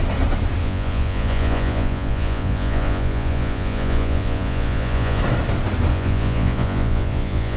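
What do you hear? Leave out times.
Double-stack container freight train's well cars rolling past at a steady pace: a continuous low rumble of steel wheels on rail, with repeated clacking as the wheels pass over rail joints.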